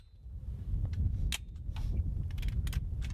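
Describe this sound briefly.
Gunshots.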